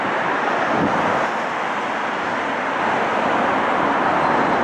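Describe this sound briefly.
Steady multi-lane freeway traffic.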